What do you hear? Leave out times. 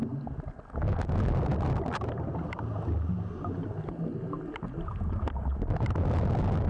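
Scuba diver breathing through a regulator.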